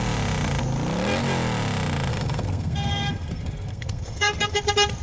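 Horn honks over a steady rumbling, traffic-like noise: one short honk about two and a half seconds in, then a quick string of short honks about four seconds in.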